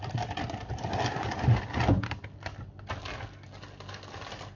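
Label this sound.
cereal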